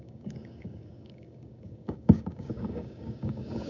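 Hard plastic action figure being handled on a desk: faint scattered clicks, then a sharp knock just over two seconds in and a run of small clicks and rustling.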